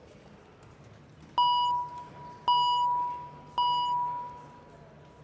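Three chime strokes about a second apart, each a single clear tone that rings on and fades, signalling the start of the roll call.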